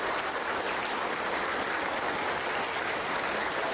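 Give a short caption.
A large standing crowd applauding with steady, sustained clapping.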